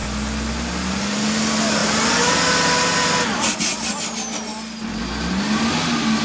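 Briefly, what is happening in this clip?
Heavily loaded FAW Jiefang dump truck's diesel engine working hard under load, its note wavering up and down.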